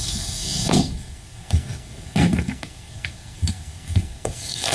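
Hands working on a sliding patio door's handle and latch hardware: scattered clicks and knocks, the two loudest about a second in and about two and a half seconds in, with a brief rustle near the end.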